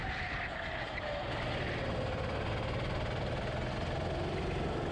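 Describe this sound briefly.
Rental go-kart engine running hard on the move.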